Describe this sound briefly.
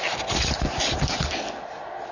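Handling noise from a handheld phone being moved about.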